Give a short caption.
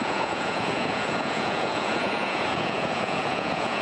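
Military jet engines running on a flight line.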